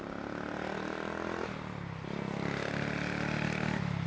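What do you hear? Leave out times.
Boeing 747-400 freighter landing: its jet engines grow louder on approach.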